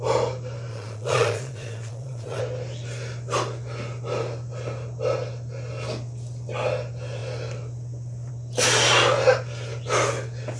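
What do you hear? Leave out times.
A man breathing hard under exertion during one-arm kettlebell cleans and squats.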